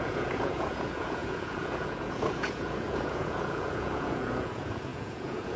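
Steady road and engine noise from riding a two-wheeler through street traffic. A brief sharp click comes about two and a half seconds in.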